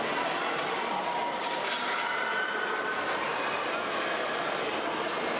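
Steady din of many voices chattering, echoing in a large indoor sports hall.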